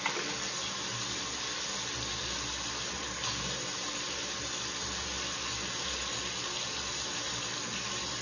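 Tap water running steadily into a bathroom sink while a man wets his face and beard with it; the flow stops at the end.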